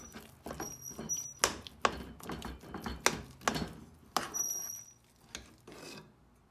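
Steel ladle scraping and knocking against the sides and bottom of an aluminium pressure cooker as it mashes soft cooked rice and moong dal, about two strokes a second, with two short high squeals of metal on metal. The strokes stop about six seconds in.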